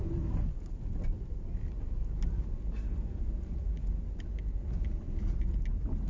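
A car driving, its engine and tyres making a low, steady rumble, with scattered small knocks and rattles.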